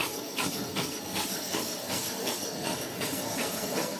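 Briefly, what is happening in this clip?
Pocket handkerchief tissue production line running: a rapid, even clicking from the folding and cutting mechanism over a steady mechanical whir and hiss.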